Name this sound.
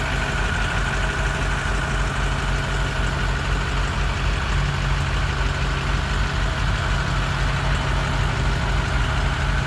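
engine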